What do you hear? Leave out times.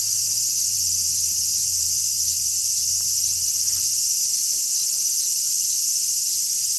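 Steady, shrill chorus of insects in summer.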